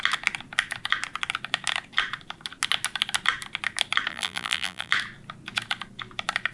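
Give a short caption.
Fast, continuous typing on a QXP custom mechanical keyboard with a brass plate, lubed C³ Tangerine linear switches with Cherry top housings, GMK Bento keycaps and no sound dampening. Dense key strikes, some louder than the rest.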